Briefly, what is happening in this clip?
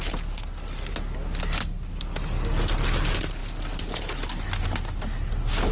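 Dry branches and brush crackling, snapping and rustling as they are pulled and broken away by hand, with many sharp cracks throughout. A steady low hum runs underneath.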